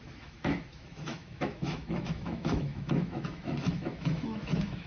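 Kitchen knife chopping onion on a plastic cutting board: a steady run of sharp chops, about two or three a second.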